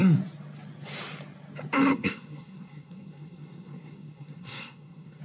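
Two short, low vocal cries, a sharp one just after the start and another about two seconds in, with two breathy hiss-like sounds between and after, over a steady low hum.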